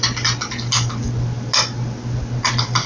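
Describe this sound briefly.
A metal spoon stirring freshly activated no-glue slime in a glass bowl: faint irregular clicks and taps of the spoon against the glass.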